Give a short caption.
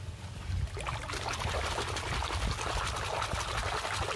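Water splashing and sloshing in a plastic basin as a hand scrubs a muddy toy car under the surface.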